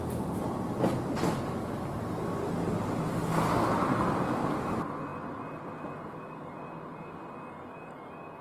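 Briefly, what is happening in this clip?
Grand Central Class 180 Adelante diesel multiple unit on the move.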